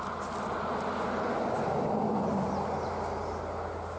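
A road vehicle passing: a steady rushing that swells to a peak about two seconds in and then fades.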